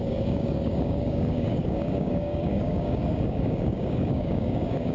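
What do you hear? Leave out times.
Dirt bike engine heard from a helmet-mounted camera while riding.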